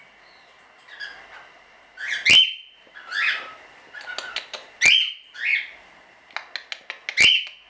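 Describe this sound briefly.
Cockatiels calling.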